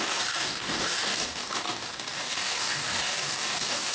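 A plastic bag of shellac flakes crinkling and rustling irregularly as it is handled and tipped.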